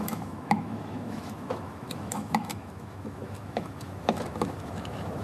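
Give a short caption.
Scattered small clicks, taps and rustles of gloved hands and a small prying tool working the red plastic plugs on a power steering pump.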